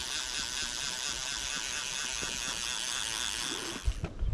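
Fishing reel's click ratchet buzzing steadily as the spool turns, then stopping abruptly about four seconds in, followed by a few short knocks.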